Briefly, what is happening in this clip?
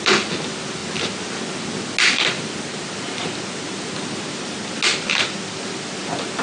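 Plastic screen bezel of a Dell Latitude E7440 laptop being pressed onto the display lid, its retaining clips snapping into place one at a time.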